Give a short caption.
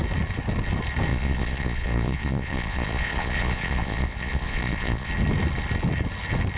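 Wind buffeting a bike-mounted camera's microphone as a track bike rides the wooden boards of a velodrome at about 20–25 mph, together with a steady hum from the tyres rolling on the track.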